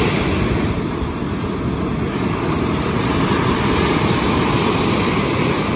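Steady rush of surf on a beach, with wind noise on the microphone.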